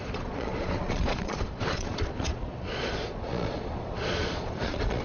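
A few sharp clicks and knocks from the mountain bike being ridden, the loudest clack about a second in, then two audible breaths from the rider.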